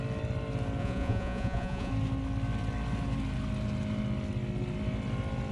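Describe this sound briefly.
ATV engine running steadily, its pitch shifting slightly now and then as the throttle changes.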